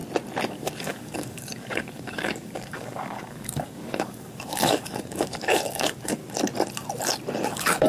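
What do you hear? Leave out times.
Close-miked mouth sounds of a person eating gyoza and tuna kimchi: chewing and biting with many wet crunches and clicks.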